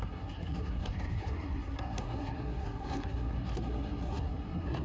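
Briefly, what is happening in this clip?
Scattered small clicks and taps of a screw being turned by hand into a plastic tail-light housing, over a steady low rumble.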